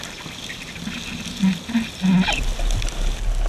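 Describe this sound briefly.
Underwater sound heard through a camera housing: faint crackle and scattered clicks, a few low thumps.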